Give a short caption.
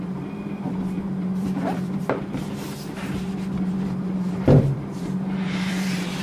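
Cardboard headset box being handled and opened.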